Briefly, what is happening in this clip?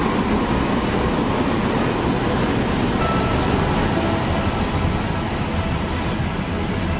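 DB Class 218 diesel-hydraulic locomotive passing close with a passenger train.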